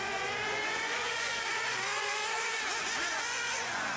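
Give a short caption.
Several nitro-powered 1/10 and 1/8 scale RC cars racing. Their small glow engines run at a high pitch, revving up and falling back over and over as they accelerate and brake around the course, with several engine notes overlapping.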